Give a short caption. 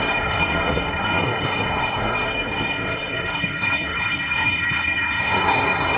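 Grade crossing bell ringing while an approaching freight train's diesel locomotive sounds its horn in the crossing pattern: two long blasts, a short one and a final long one.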